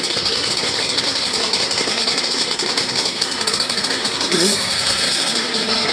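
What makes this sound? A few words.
dirt bike engine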